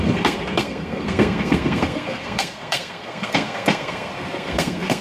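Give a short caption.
Stadler Flirt electric multiple unit rolling through the station, its wheels clicking rapidly and unevenly over rail joints and points.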